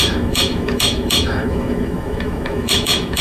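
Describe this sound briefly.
Button clicks of a Fire TV remote pressed to scroll through the menu: a few spaced clicks.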